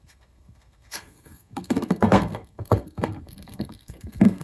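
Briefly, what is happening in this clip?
A cat scrambling after its toy under a chair.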